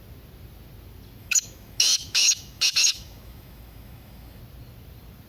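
Black francolin (kala teetar) calling: one loud note, then two, then a quick pair, five short notes in about a second and a half.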